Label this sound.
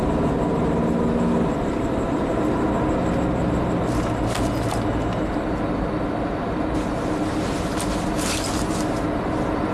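car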